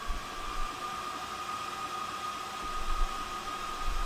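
AlgoLaser DIY kit diode laser engraver running while engraving a wooden coaster: a steady fan hiss with a steady high whine, and low rumbles now and then.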